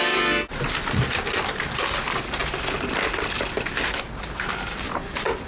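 An accordion chord held loudly and cut off abruptly about half a second in, then soft rustling and light clicks of photo prints and paper being handled and sorted in a cardboard box.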